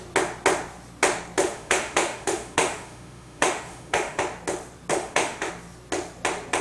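Chalk writing on a blackboard: a quick series of short taps and strokes, about three a second, with a brief pause a little after two and a half seconds in.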